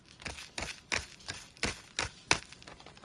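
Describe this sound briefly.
Clear plastic zip-top bag of dry breading mix being shaken to blend in the seasoning: a faint run of irregular plastic crinkles and rustles.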